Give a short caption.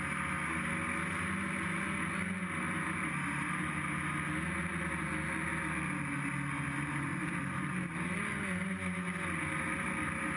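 Gaui 330X quadcopter's electric motors and propellers running steadily in flight, heard from the camera mounted on the craft. The pitch wavers slightly as the motors change speed.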